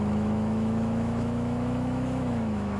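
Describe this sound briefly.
Audi B7 S4's 4.2-litre V8 through a Milltek exhaust with resonator, heard from the rear of the car, pulling at low revs with a steady exhaust drone that slowly rises in pitch.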